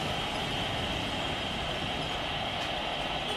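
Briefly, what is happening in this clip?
Jet engines of a Boeing 787 airliner running steadily as it decelerates on the runway during its landing rollout.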